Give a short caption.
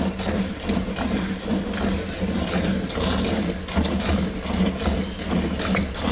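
Cow being milked by hand into an aluminium pail.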